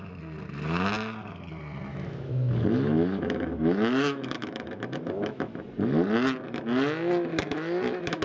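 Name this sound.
car engine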